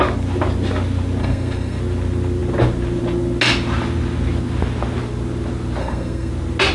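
A computer monitor hood being handled and seated onto a monitor: scattered light clicks and knocks of its panels against the screen's frame, the sharpest about three seconds in and another near the end, over a steady low hum.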